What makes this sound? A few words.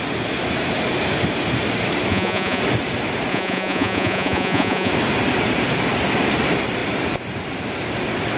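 train horn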